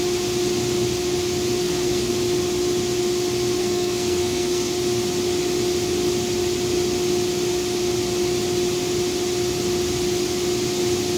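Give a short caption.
Chinook hay dryer's heated-air blower running: a steady rush of air with a constant hum.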